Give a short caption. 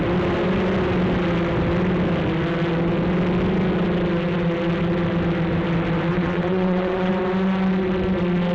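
Radio-controlled model airplane's engine, heard up close from a camera on the plane, running steadily at high speed with a slight wavering in pitch as it flies.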